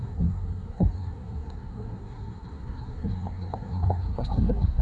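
A bird calling a quick series of short, falling notes, about three a second, starting a second or two in. Under it runs a low rumble with a few soft knocks.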